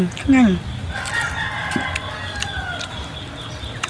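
A rooster crowing once in the background, one long call of about two seconds that sags slightly in pitch toward its end. At the start, louder than the crow, a woman's voice says a short word twice.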